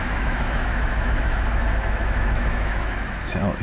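Lada 2105's four-cylinder engine idling steadily, heard from behind the car near the tailpipe. Its carburettor is not right: the throttle plates are not working as they should and the engine does not really want to run.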